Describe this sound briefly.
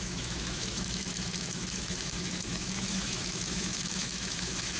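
Raw chicken pieces sizzling and crackling as they are laid into hot oil with sautéed onion and garlic in a frying pan.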